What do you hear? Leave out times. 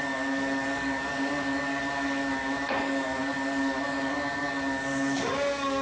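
Yale ERP30 electric forklift running while it manoeuvres: a steady whine of several held tones from its electric motors, which shifts in pitch a few times.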